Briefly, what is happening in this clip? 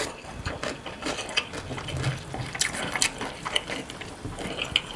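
Close-up slurping and chewing of naengmyeon cold noodles in broth: wet slurps.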